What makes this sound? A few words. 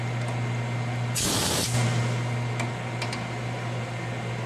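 lathe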